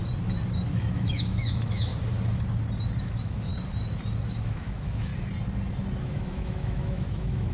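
Outdoor ambience: birds chirping, with a quick run of calls about one and a half seconds in and faint thin whistles, over a steady low hum.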